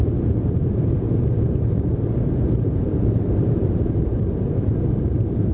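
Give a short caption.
Cabin noise in an Embraer ERJ-195LR during take-off: the GE CF34-10E turbofans running at take-off thrust, a steady low noise that holds as the aircraft leaves the runway and climbs.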